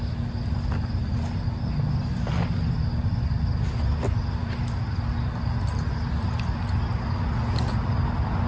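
Crickets chirring steadily, a thin high-pitched drone, over a constant low rumble, with a few faint scattered clicks and rustles.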